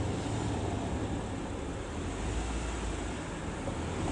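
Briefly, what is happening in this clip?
Car engine being revved with the accelerator pedal, heard from the driver's footwell inside the cabin.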